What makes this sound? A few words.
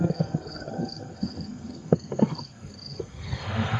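insect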